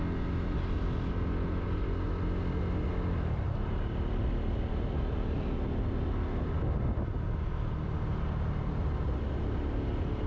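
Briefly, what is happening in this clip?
Motorcycle engine running on the move, its pitch stepping and sliding up and down with throttle and gear changes.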